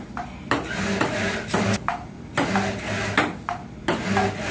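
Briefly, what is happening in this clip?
Ping-pong rally.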